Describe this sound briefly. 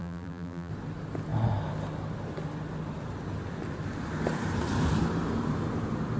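A motor running with a steady low hum.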